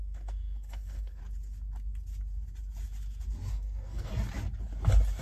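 Hands handling a crusty ciabatta sandwich, with faint crackles and small clicks as the bread is pressed together, over a steady low hum. Heavier bumps and rustling come near the end.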